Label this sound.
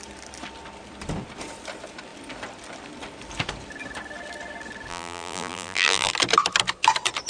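keyboard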